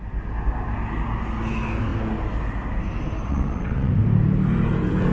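City street traffic: the steady mixed noise of cars and vans driving past, fading in at the start, with one vehicle's engine growing louder in the last couple of seconds.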